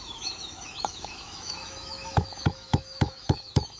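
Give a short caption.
Wooden pestle pounding garlic and spices in a wooden mortar.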